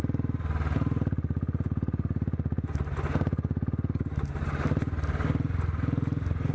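Motorcycle engine running at a steady speed on a dirt track, its exhaust beat pulsing fast and even, with a few short rushes of noise over it.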